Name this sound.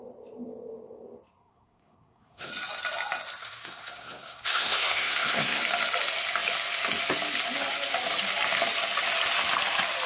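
frying meat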